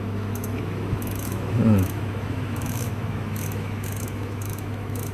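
Daiwa Exist 1025 spinning reel being cranked by hand: its rotor and gears give a faint, high chirring tick about once or twice a second, very quiet running.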